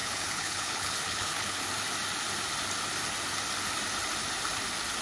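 Water falling in thin streams from a fountain arch into a shallow pool: a steady splashing hiss with a low hum underneath, cutting off suddenly near the end.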